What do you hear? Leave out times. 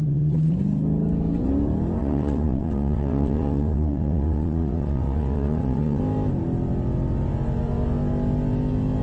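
Car engine at full throttle on a quarter-mile drag-strip pass, heard from inside the cabin: revs climb and drop back at each of several upshifts.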